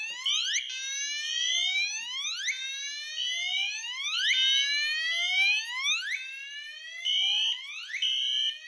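Fire alarm notification appliances sounding together: a Gentex Commander 3 horn-strobe on its whoop tone, overlapping rising sweeps about once a second, and a second horn beeping in the temporal-three pattern (three short high beeps, then a pause). The system is in alarm after the disconnect key switch is turned back to normal.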